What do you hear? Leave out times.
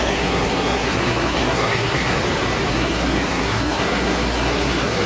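Indoor water park ambience: a steady rush of splashing and falling water from fountains and water play features, with faint voices now and then.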